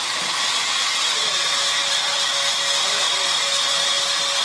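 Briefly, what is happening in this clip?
Sawmill band saw running and cutting through timber.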